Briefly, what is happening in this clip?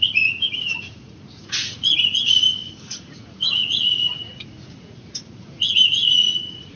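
Sheepdog handler's whistle commands to a working dog: a string of about a dozen short, high whistles, some quick sharp upward flicks, others held briefly or warbled, with short gaps between them.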